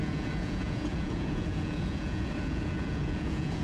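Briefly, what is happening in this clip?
Freight train of covered hopper cars rolling steadily past: a continuous rumble and clatter of wheels on rail.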